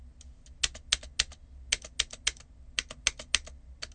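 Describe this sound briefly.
Typing on a Royal Kludge RK F68 keyboard with low-profile RK LoPro Red switches and LoPro ST keycaps.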